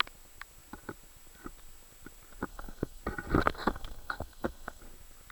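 Underwater sound recorded in a tidal surge: a steady low rumble of moving water with scattered sharp clicks and knocks, which come thick and loudest about three and a half seconds in.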